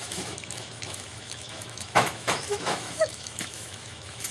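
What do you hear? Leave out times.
German Shepherd puppies lapping and smacking at wet puppy food in a shallow pan.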